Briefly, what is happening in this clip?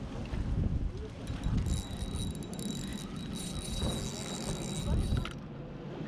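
Wind rumbling on the microphone while a spinning reel is cranked to bring up a hooked mangrove snapper.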